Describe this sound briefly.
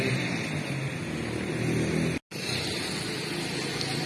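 Street traffic.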